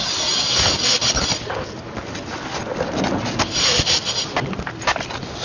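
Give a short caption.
Asphalt shingles being pried loose and pulled off a roof by hand and hammer: rough scraping and rubbing with irregular sharp knocks.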